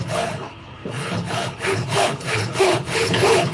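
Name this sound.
hand saw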